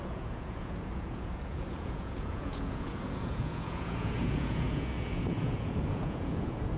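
Street traffic noise with a car passing close by, swelling from about three and a half seconds in and easing off again near the end.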